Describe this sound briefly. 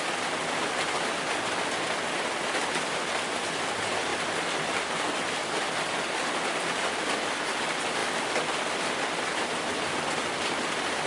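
Steady rain falling, a continuous even hiss with no break.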